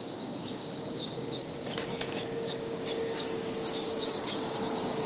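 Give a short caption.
A chorus of several small songbirds chirping and trilling, many quick high calls overlapping over a steady background hiss.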